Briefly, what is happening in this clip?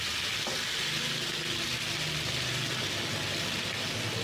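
Chicken pieces deep-frying in hot oil: a steady sizzle with a few small pops.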